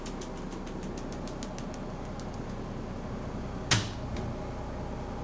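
Steady mechanical hum inside the motorhome, with a quick run of light ticks, about five a second, over the first few seconds and one sharp knock about four seconds in.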